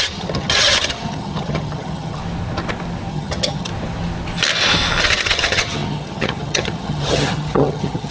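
Cordless impact wrench running lug nuts onto a car wheel in several short bursts, with the longest stretch of rapid hammering about four and a half seconds in.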